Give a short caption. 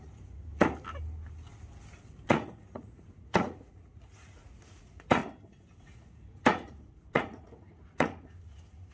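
Plumb Boy Scout hatchet chopping green branches against a wooden stump block.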